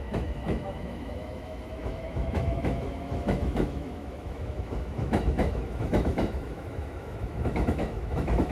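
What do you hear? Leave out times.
Electric limited express trains running into a station platform.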